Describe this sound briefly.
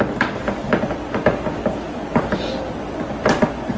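Handheld manual can opener being cranked around a small tin can: a quick run of small metal clicks as the cutting wheel turns.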